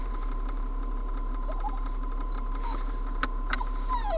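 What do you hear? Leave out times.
A steady hum with a constant tone, with short high chirps scattered over it. Brief falling squeaks come mostly about a quarter and half way through.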